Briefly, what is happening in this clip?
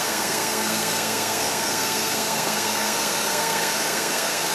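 Rubber eraser wheel spinning on a power drill and grinding against the painted steel side of a school bus, scrubbing off reflective tape.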